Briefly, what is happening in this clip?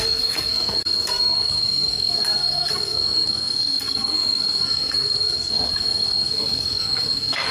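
An insect, cricket-like, singing one steady high-pitched note without a break, with a few scattered sharp knocks and clicks.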